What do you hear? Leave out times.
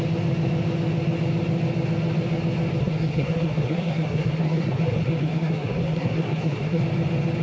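Combine harvester engine and unloading auger running at a steady drone while wheat is unloaded, heard from inside the cab.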